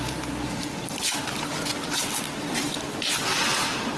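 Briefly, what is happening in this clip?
Plastic ice cream cone wrapper crinkling and tearing as it is pulled open by hand, in a few sharp crackles.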